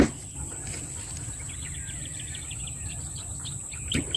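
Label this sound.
knocks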